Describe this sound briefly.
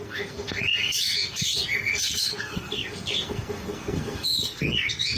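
A room of caged pet birds, cockatiels among them, chirping and squawking all at once, with scattered short knocks and rustles from the cages.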